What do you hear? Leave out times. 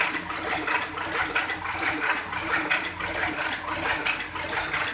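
Heidelberg GTO offset printing press running at speed, feeding and printing sheets with a fast, even clatter of clicks over a steady mechanical hum.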